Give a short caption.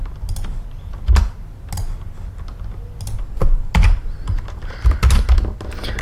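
Computer keyboard keys pressed in an irregular run of separate clicks, some taps heavier than others.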